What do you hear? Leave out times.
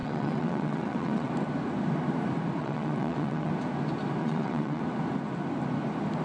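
Steady in-flight cabin noise of a Boeing 737-800: the drone of its CFM56 turbofan engines blended with the rush of air past the fuselage, heard from inside the cabin, with a faint steady whine on top.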